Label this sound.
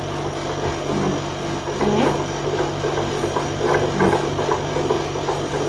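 electrical hum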